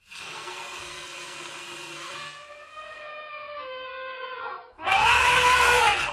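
Elephant trumpeting: a long call of about four seconds that settles into a steady, slightly falling tone, then a shorter, louder blast that rises and falls in pitch.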